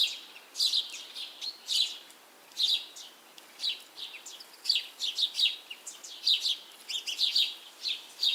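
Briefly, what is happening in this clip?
Small songbirds chirping, short high notes in quick runs that repeat all the way through.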